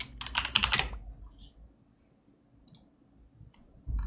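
Typing on a computer keyboard: a quick run of keystrokes in the first second or so, then two single clicks near the end.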